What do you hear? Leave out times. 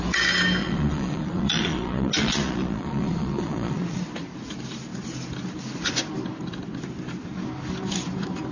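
A handful of sharp metal clinks and knocks from tools against the fork steerer and head-tube parts of an electric scooter being worked on, over a steady low hum.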